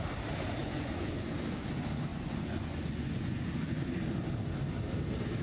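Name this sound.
jet engine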